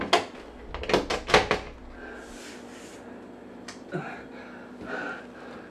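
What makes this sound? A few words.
knocking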